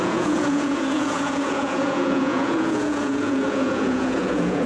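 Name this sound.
race car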